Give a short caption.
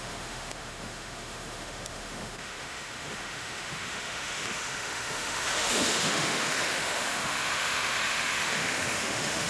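Heavy rain falling on a flooded street, with vehicles driving through standing water and their tyres throwing up spray.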